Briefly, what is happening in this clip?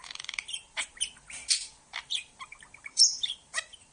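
Pet budgerigar chirping and chattering.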